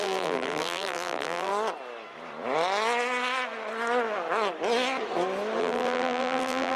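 Rally car engine revving hard under wheelspin, its pitch surging up and dropping back again and again, with a short lift about two seconds in.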